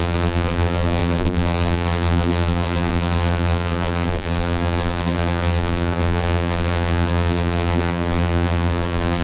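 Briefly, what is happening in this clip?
Wind rushing over the microphone on the flybridge of a 74-foot Viking sportfishing boat running at sea, over the rush of its engines and the water.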